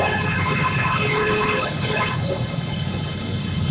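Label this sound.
horn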